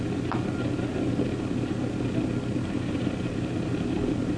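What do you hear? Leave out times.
Boat engine running steadily at low speed, an even low hum.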